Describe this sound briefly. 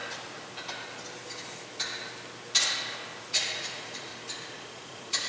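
Light metallic clinks, about eight of them at uneven intervals, each with a brief ring: the chains and lid of a thurible (censer) knocking as it is handled and swung for incensing the Gospel.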